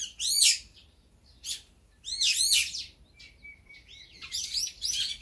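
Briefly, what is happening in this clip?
Small songbirds chirping and calling in repeated bursts of high, busy chatter with short pauses between.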